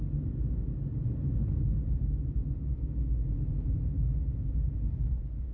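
Steady low rumble of a vehicle driving along a street, engine and road noise heard from on board.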